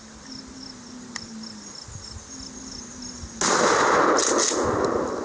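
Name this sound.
shotgun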